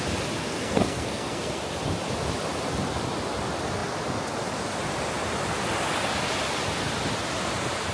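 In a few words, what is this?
ocean waves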